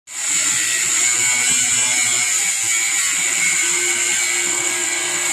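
Angle grinder with a cut-off wheel cutting into the steel shell of a large propane tank, a steady high whine over a grinding hiss that starts a moment in.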